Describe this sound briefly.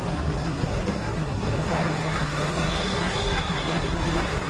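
Drone's electric motors and propellers whining steadily, heard from the drone's own camera. The pitch wavers up and down as the motors constantly adjust speed.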